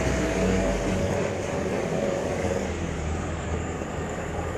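Light diesel truck passing close by and pulling away, its engine and tyre noise fading over the first few seconds, leaving the steady noise of traffic approaching on the road.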